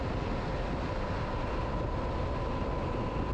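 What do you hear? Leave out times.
Yamaha XT1200ZE Super Ténéré's parallel-twin engine running at road speed, mixed with wind noise on the microphone.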